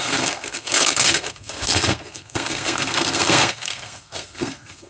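Packaging crinkling as it is handled and unwrapped, in several rustling bursts that die away about four seconds in.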